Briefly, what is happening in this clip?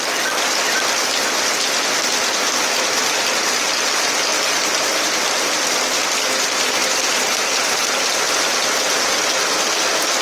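Steady rain falling on leafy forest undergrowth and a floor of dry bamboo leaves: a dense, even patter of drops that neither builds nor eases.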